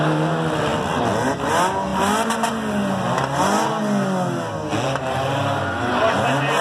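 Demolition derby car engines revving up and down, several at once, their pitch rising and falling over and over.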